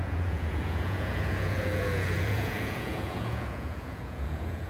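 Street traffic: vehicles running and passing, with a low rumble that is heaviest for the first two and a half seconds or so.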